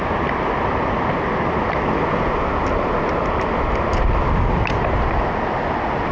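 Steady wind noise on the microphone, with a low gust about four seconds in and a few faint handling clicks from the fish grip and scale.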